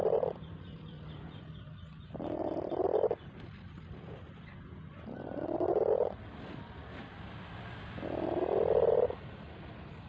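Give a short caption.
Domestic cat purring close to the microphone.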